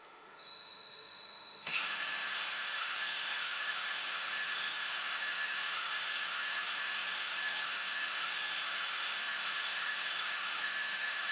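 Ryobi 18 V cordless drill running steadily, spinning the rotor of an electric water-pump motor that is being tested as a generator, with a steady whine. It starts softly about half a second in, comes up to full speed about one and a half seconds in, and cuts off at the very end.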